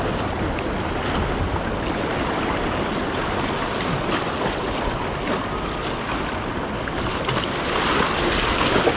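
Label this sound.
ocean waves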